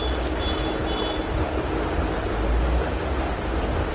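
Steady background noise, a low rumble under an even hiss, with faint high-pitched tones coming and going in the first second and a half.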